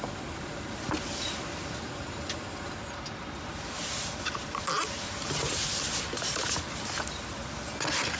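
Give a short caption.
A cardboard box being opened and handled: irregular clicks, taps and scrapes of the lid and inner card.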